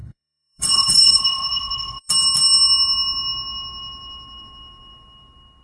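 A bell struck twice, about a second and a half apart, each strike ringing with a clear high tone; the first is cut off short, and the second rings on and fades out slowly over about three seconds.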